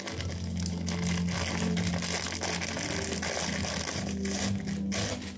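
Clear plastic bag crinkling as hands rummage in it to pull out a hot-glue stick refill, over a low steady hum.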